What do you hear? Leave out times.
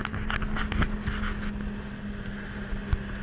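Snowmobile engine running steadily at cruising speed.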